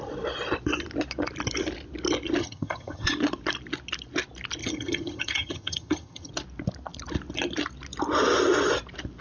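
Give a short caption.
Close-miked eating of a grilled oyster.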